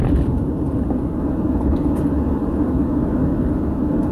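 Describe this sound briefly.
A vehicle driving at road speed: a steady low engine and road drone.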